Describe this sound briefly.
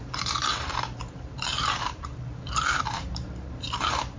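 Raw celery sticks being bitten and chewed close to the microphone.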